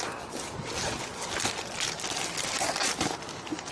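Plastic wrapping being crinkled and pulled off a parcel by hand, rustling with several sharp crackles.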